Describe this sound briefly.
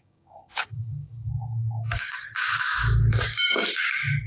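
Hands working slime and clay: scattered sharp clicks and snaps.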